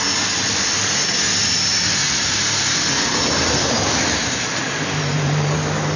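Motor vehicle engines running in street traffic, with a steady low engine hum setting in about halfway through and a few light clicks near the end.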